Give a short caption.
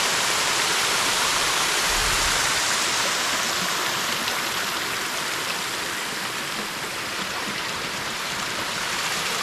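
Water of a small creek waterfall running: a steady, even rush of water.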